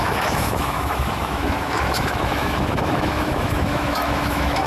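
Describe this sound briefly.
Diesel engine of heavy earthmoving machinery running steadily, its hum dipping slightly in pitch now and then, with a few sharp knocks scattered through.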